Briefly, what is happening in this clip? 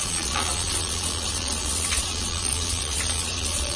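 A steady rushing noise with a low hum underneath, broken by a few faint light clicks.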